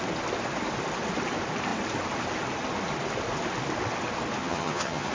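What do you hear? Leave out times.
Steady rush of flowing river water. It dips slightly for a stretch.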